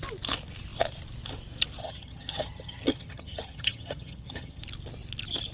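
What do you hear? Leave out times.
Close-up eating sounds.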